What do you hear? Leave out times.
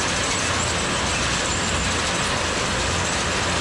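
Chain-driven hay bale elevator running.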